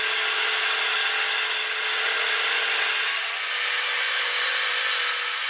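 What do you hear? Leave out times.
Table saw ripping thin strips of wood along the fence: a steady whine of the spinning blade cutting wood. There are several passes one after another.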